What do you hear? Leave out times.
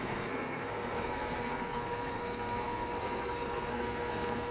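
Richpeace double-head automatic heavy-material sewing machine running a stitching cycle: a steady mechanical sound with a high steady whine.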